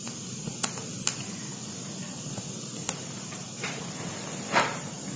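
Flaxseed papad roasting on the hot plate of an electric roti maker: a faint, steady sizzling hiss with a sharp crackle roughly once a second.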